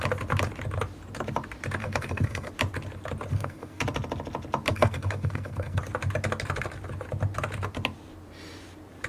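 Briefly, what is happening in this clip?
Typing on a computer keyboard.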